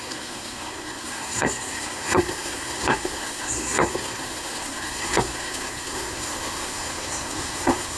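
Six sharp knocks, irregularly spaced, over a faint steady hiss.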